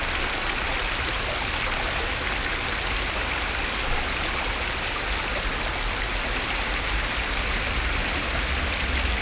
Givet, Quai de la Houille
Givet, France